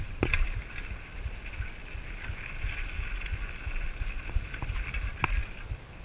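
Whyte 801 hardtail mountain bike rolling down a rough dirt and stone trail: steady tyre rumble with a few sharp clicks and rattles from the bike. Wind buffets the chest-mounted camera's microphone.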